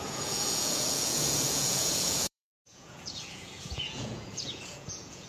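Steady loud background noise that cuts off abruptly about two and a half seconds in. After a short gap comes quieter outdoor ambience with three short falling bird chirps.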